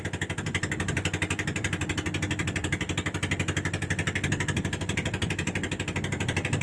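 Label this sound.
boat engine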